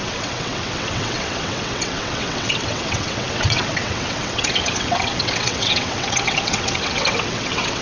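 Dark ale poured slowly from a glass bottle into a tilted glass: a faint trickle with small fizzing crackles from the foam, which thicken from about halfway through.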